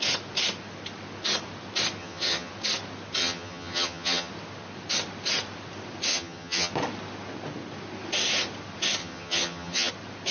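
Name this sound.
spray can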